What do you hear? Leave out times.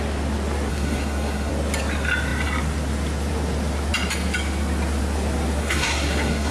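Dishes and cutlery clinking a few times over a steady low hum.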